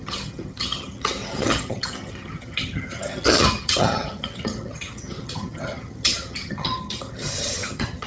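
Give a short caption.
Two people eating: chewing and mouth sounds, with spoons and chopsticks tapping and scraping against bowls and a frying pan in scattered, irregular clicks.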